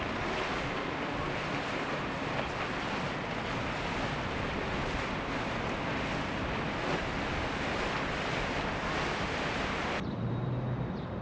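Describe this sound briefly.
Steady rush of wind and breaking surf.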